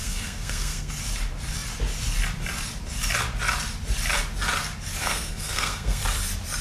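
An oiled SWIX edge stone in an aluminium base-edge guide rasps back and forth along a ski's steel base edge, about two to three strokes a second, with pressure kept on in both directions. The grating is the stone cutting the burr off the edge.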